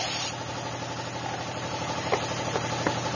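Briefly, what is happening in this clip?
A motor running with a steady low hum.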